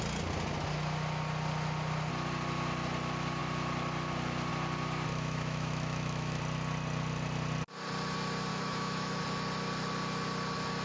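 Ryobi 420cc single-cylinder EFI generator engine catching on its electric start and then running steadily. The sound drops out for an instant about two-thirds of the way through and comes straight back.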